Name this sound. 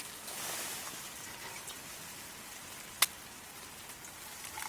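glass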